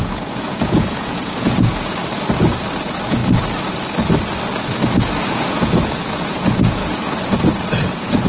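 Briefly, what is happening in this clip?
Heavy rain on a car's roof and windshield, heard from inside the car.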